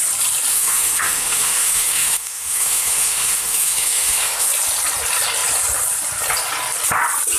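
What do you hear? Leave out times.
Vegetables sizzling in hot oil in an aluminium wok while a metal spatula stirs and scrapes against the pan.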